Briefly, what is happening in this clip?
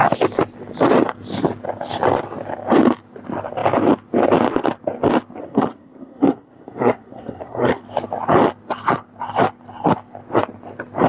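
Freezer frost being bitten and chewed close to the microphone.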